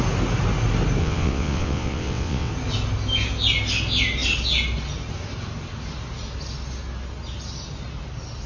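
A bird chirping: a quick run of about six short, falling chirps about three and a half to four and a half seconds in, over a steady low background rumble.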